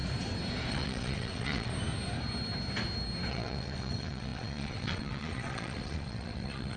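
Loaded tank cars of a freight oil train rolling by on the rails: a steady low rumble with a few light wheel clicks, slowly fading as the train moves away.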